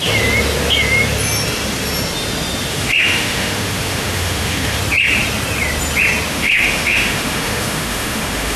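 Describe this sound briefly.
Birds chirping in short calls.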